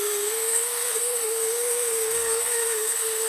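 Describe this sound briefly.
Handheld rotary tool with a small thin disc spinning at high speed against the metal housing of an EGR valve. Its steady high whine dips briefly in pitch each time the disc is pressed to the metal.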